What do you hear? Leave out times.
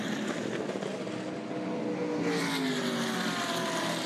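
Historic race cars going past at speed on the main straight, one after another, each engine note dropping in pitch as the car passes.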